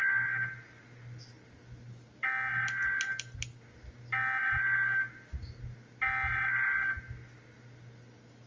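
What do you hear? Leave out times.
Emergency Alert System tones played through a TV speaker.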